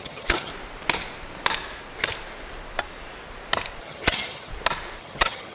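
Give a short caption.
A large handmade bushcraft knife chopping into a thin standing tree trunk.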